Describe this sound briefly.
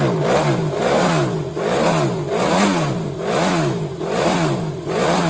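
Ducati Desmosedici MotoGP race bike's V4 engine being warmed up on its stand.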